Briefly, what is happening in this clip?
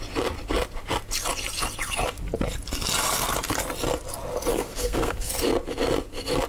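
Close-miked crunching and crackling of a thin sheet of ice being bitten and chewed, a dense run of small cracks with a few sharper snaps along the way.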